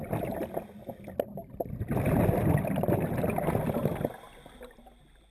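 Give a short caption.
Scuba diver's regulator exhaust.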